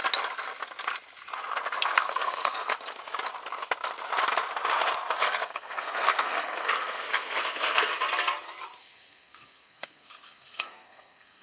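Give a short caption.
Raw quail eggs clicking and clattering against one another and the metal bowl as a hand stirs through them.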